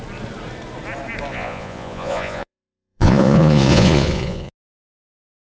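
Shouting and voices on a football practice field, with a sharp smack right at the start. The audio then cuts to silence, and a loud tiger roar follows a little after halfway, lasting about a second and a half and fading out.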